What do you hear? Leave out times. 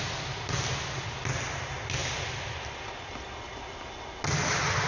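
Volleyball serve drill in an echoing empty gym.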